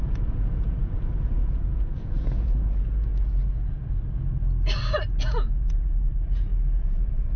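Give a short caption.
Car engine and tyre noise heard inside the cabin while driving, a steady low rumble.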